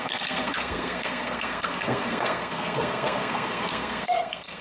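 Scattered clicks and clinks of chopsticks and dishes on a restaurant table. About four seconds in comes the loudest sound, a sharp pop with a brief ring, as a glass beer bottle is opened.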